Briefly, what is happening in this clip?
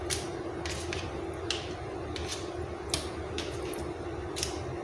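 Kitchen knife slicing raw chicken breast thin on a plastic cutting board: faint, irregular light clicks of the blade meeting the board.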